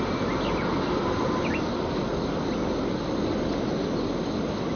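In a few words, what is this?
ambience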